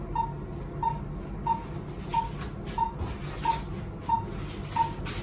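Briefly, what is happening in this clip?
Patient monitor's pulse beep.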